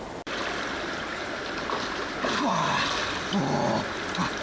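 River water flowing and lapping around a person wading waist-deep, starting after a brief dropout near the start. A little past halfway, two short voice-like sounds falling in pitch stand out, the first with a louder rush of water.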